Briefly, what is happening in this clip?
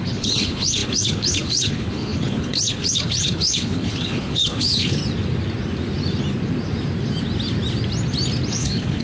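Small songbirds singing, phrase after phrase of quick repeated high notes, over a steady low background rumble.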